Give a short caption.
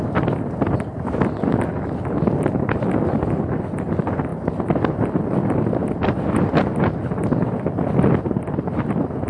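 Wind buffeting the microphone of a camera riding on a moving bicycle: a loud, continuous rumble, with frequent irregular clicks and knocks from the ride over the road.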